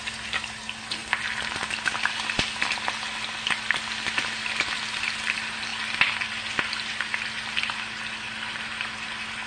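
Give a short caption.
Sliced raw potatoes sizzling and crackling in hot vegetable oil in a cast-iron skillet as they are laid in.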